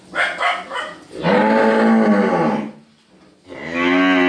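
Cattle mooing: a few short calls, then two long, loud moos, each arching slightly up and then down in pitch. The second moo begins near the end.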